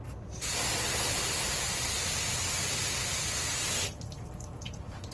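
Liquid spraying from a nozzle in one steady hiss of about three and a half seconds. It starts about half a second in and cuts off sharply.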